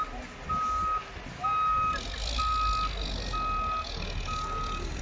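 A large truck's reversing alarm beeping in a single steady tone, about once a second, over the low rumble of its running engine.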